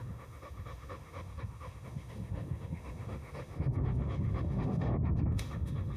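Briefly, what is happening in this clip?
Young American Staffordshire Terrier panting in a quick, even rhythm, mouth open, after a walk.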